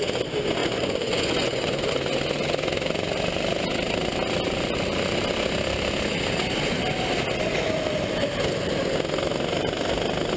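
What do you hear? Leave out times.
Sodi RT8 rental kart's engine heard onboard at racing speed, its pitch dropping into corners and rising again as the kart accelerates out.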